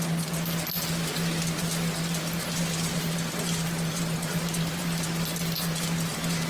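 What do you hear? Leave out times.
Resina NRC-40 inline capping machine running empty containers: a steady low hum with scattered light clicks and rattles.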